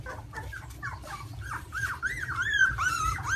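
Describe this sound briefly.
A litter of young Australian shepherd puppies squeaking and whining together.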